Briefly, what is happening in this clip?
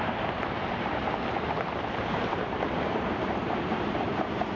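Jet airliner engine noise.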